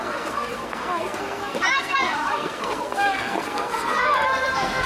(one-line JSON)
{"title": "Prague, schoolkids crossing the street", "date": "2010-11-05 09:54:00", "description": "About 160 young children on a school excursion crossing the street with the help of their teachers. Queueing up, they block the crossroads, monumenting for the rights of all future pedestrians.", "latitude": "50.10", "longitude": "14.40", "altitude": "233", "timezone": "Europe/Prague"}